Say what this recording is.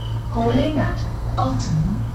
Soundscapes > Urban
A recording of a train station.
ambience, Announcement, filed, outdoors, PA, recording, tannoy, train